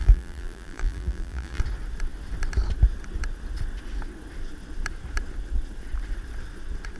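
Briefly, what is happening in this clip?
A snowboard sliding down a snow slope: a steady low rumble of the board running over the snow and wind on the microphone, with scattered sharp clicks.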